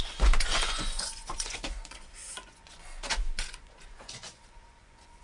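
A tape measure's steel blade pulled out and laid along a plastic PVC pipe: a rustling scrape about half a second in, then a run of light clicks and taps of the tape and hands on the pipe.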